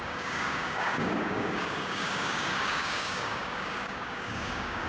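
Ice hockey play heard from the goal: skate blades scraping and carving the ice, with a sharp knock of stick or puck about a second in.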